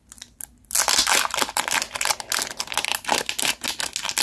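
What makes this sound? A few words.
foil wrapper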